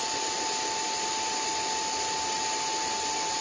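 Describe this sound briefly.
Jetfan 80 mm electric ducted fan driven by a HET 700-83-1445 brushless motor, spooled up to high power on 12S and drawing about 140 amps.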